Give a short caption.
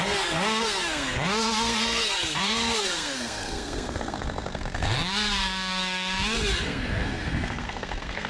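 Husqvarna 550 XP Mark II two-stroke chainsaw running, its throttle blipped repeatedly so the engine note rises and falls in quick arches.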